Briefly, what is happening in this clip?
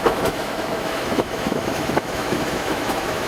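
Steady road and wind noise of a moving car, heard inside its cabin, with a few faint knocks.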